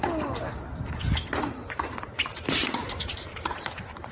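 Tennis rally on a hard court: a ball struck by rackets and bouncing, heard as sharp pops about a second apart, the loudest about two-thirds of the way through, with players' footsteps scuffing between them.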